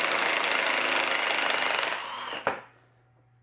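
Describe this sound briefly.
Cordless impact wrench hammering on the floor jack's frame bolts to break them loose and back them out.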